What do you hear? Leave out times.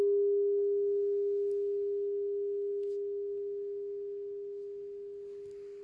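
White quartz crystal singing bowl, tuned to the crown chakra, ringing with one steady pure tone that slowly fades away.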